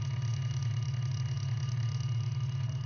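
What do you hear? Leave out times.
Lathe motor running steadily with a strong low hum.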